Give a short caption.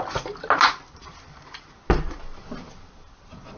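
Plastic water bottle crinkling and crackling as it is squeezed to squirt water into a gas furnace's condensate trap tubing, refilling the trap.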